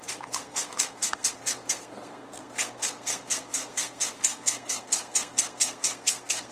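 A knife blade being sharpened by hand: quick back-and-forth scraping strokes, about four a second, with a short break about two seconds in.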